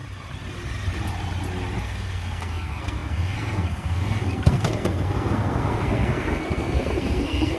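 2021 Honda Pioneer 1000-5 Deluxe side-by-side's parallel-twin engine running as the vehicle is driven, growing steadily louder, with one knock about four seconds in.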